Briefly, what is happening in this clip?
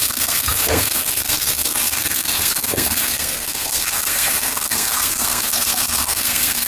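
Bathtub faucet running steadily, water splashing onto the empty tub floor around the drain.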